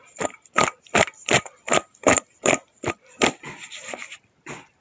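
Sliced starfruit being tossed by hand in a stainless steel bowl: a steady run of about ten wet slaps, two or three a second. At about three and a half seconds it gives way to a softer rustle and a few faint strokes.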